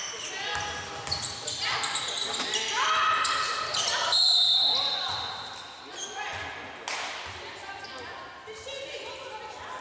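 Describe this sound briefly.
Sounds of a live basketball game in an echoing sports hall: players' voices calling out over one another and the ball bouncing on the wooden court.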